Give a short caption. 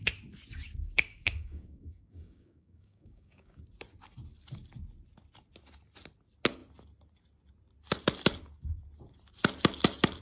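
Plastic-wrapped toy lollipops handled by hand: the wrappers crinkle and rustle, with clusters of sharp clicks and crackles separated by quieter pauses.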